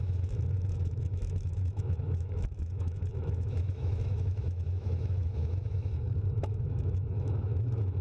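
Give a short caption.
Steady low rumble of wind and road noise from a moving bicycle, picked up by a handlebar-mounted camera.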